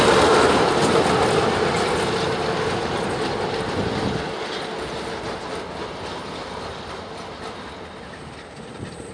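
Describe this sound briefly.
A CFR Marfă electric locomotive passing close by, its wheels clattering on the rails over a steady hum.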